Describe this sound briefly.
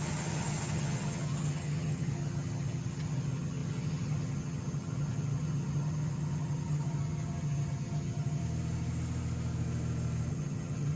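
A MerCruiser inboard boat engine idling steadily.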